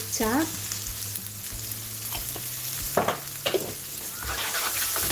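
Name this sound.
stir-frying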